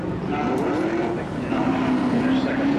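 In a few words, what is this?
race car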